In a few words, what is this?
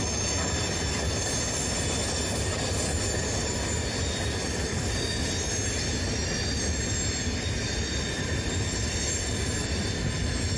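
train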